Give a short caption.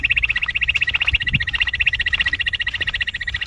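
A fast, high-pitched pulsing trill that rises slowly in pitch and fades.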